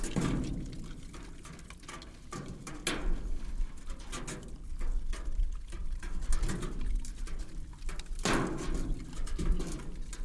sows reared outdoors on an industrial scale in bare sandy soil continually, audibly chewing on stones which they drop and play with in their empty metal troughs; abnormal behaviour expressing frustration with nothing to forage, a way of managing stress and coping with a poor diet.